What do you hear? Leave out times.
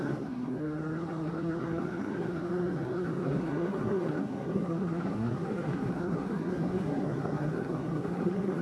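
Motorcycle engine heard from on board the bike.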